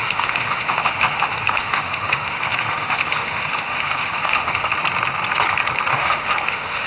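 Electric drift trike rolling along an asphalt road: a steady rush of rolling and wind noise with frequent scattered clicks and rattles.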